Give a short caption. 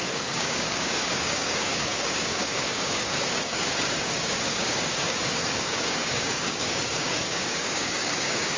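Waterfall running full, a loud, steady rush of falling water.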